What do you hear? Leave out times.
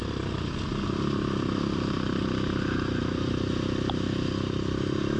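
Sport ATV engine running while being ridden.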